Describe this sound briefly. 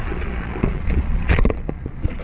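Low wind and traffic rumble on the microphone while riding a folding bicycle.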